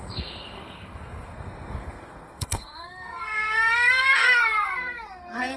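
A domestic cat's long, drawn-out yowl begins about three seconds in and rises and then falls in pitch over about two seconds. It then drops into a lower, wavering moan: the caterwaul of a cat squaring up to another cat. Just before the yowl, a sharp double click is the loudest sound.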